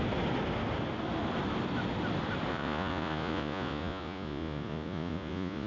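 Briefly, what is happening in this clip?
Steady rushing noise with scattered faint clicks.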